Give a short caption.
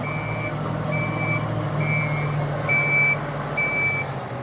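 Heavy diesel machinery working: a wheel loader's engine running and revving up and down, with a vehicle reversing alarm beeping in two runs of about six to seven evenly spaced beeps.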